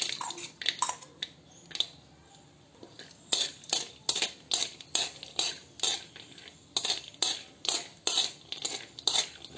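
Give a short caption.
A metal spoon scraping and clinking against a metal kadhai as chopped almonds are stirred and roasted in a little ghee.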